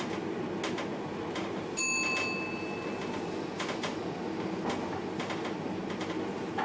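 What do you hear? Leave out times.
Steady running noise inside a moving train's driver's cab, with scattered sharp clicks and knocks from the wheels over the track.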